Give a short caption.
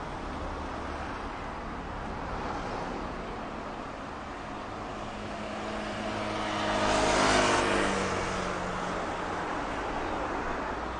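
Street traffic with cars passing one after another.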